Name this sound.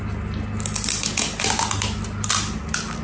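chewing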